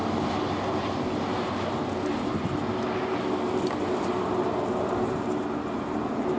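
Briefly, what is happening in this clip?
Airbus A400M's four TP400-D6 turboprop engines at take-off power as the aircraft rolls and climbs away.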